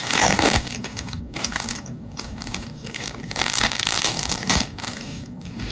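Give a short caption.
Plastic shrink-wrap crinkling and tearing as it is worked off a sealed deck of trading cards. It comes in several rustling bursts.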